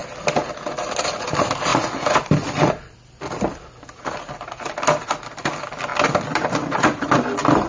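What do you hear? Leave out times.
A small toy figure being taken out of its cardboard window box and clear plastic packaging: irregular crinkling and clicking of plastic and card.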